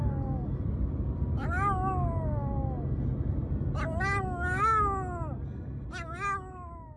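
Pomeranian howling in a car, about four drawn-out howls, each rising and then falling in pitch, the loudest about four and a half seconds in. A steady low rumble from the car runs underneath, and everything cuts off near the end.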